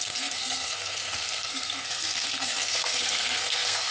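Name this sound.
frying oil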